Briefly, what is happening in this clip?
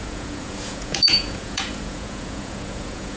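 Button presses on a Sonel MRP-200 RCD tester as its test settings are changed.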